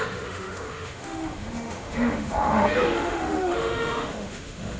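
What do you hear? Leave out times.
A herd of zebu cattle mooing, many calls overlapping and following one another throughout.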